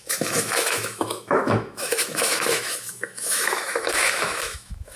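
Hands handling a nylon pouch and its fabric care label: irregular rustling, crinkling and small scratches as the stitching that held the label is picked at.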